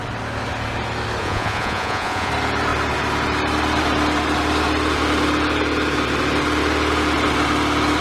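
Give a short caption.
A 2000 Honda CR-V's four-cylinder engine idling hot just after a head gasket replacement. It runs with a misfire, which the owner suspects comes from worn spark plugs.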